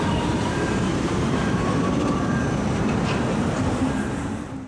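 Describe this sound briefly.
Vienna U-Bahn U4 train running along the track below: steady rumble of wheels on rails.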